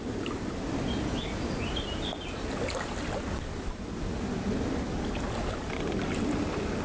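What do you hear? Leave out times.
Steady rumble of wind on the microphone over moving river water, with faint splashing as a West Highland terrier wades in and starts paddling.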